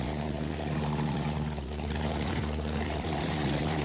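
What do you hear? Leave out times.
Seaplane's piston engine and propeller droning steadily in cruise flight, heard from inside the cabin.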